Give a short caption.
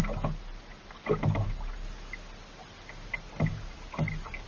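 Water slapping and splashing against the hull of a small wooden sailing dinghy under way, in irregular knocks over a steady low rumble.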